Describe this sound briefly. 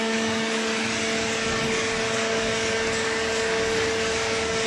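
Hydraulic power unit of a horizontal cardboard baler running: a steady motor and pump hum with a hiss above it.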